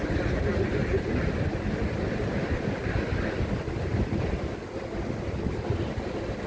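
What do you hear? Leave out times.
Wind buffeting the microphone on the open top deck of a moving double-decker tour bus, over the bus's steady low rumble.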